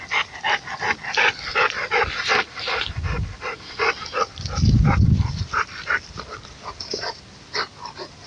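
Golden retriever panting rapidly, about three to four pants a second, after a swim; the panting thins out in the second half. A brief low rumble about four and a half seconds in is the loudest sound.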